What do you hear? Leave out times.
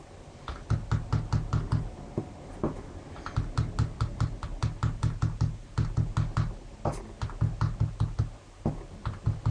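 A small pad dabbing white pigment ink onto card stock on a tabletop.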